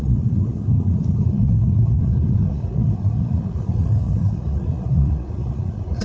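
Nissan Fuga 350GT's 3.5-litre V6 with a one-off quad-outlet exhaust, heard from inside the cabin as a steady low rumble at low revs. It drops away about five seconds in as the car eases off, and a single sharp click comes near the end.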